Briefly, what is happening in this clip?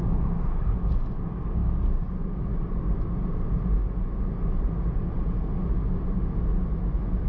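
Steady low road and engine noise of a car being driven.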